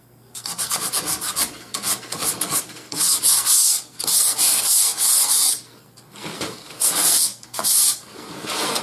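Hand sanding block rubbed back and forth along the edge of a black-painted wooden frame, scuffing through the paint to distress it: a run of quick sanding strokes with brief pauses near the middle and toward the end.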